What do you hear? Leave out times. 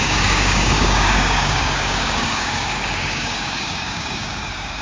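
Buses and other road traffic passing on a rain-wet road.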